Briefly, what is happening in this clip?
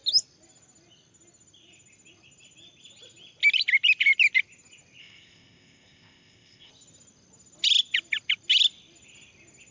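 Male orange-headed thrush singing.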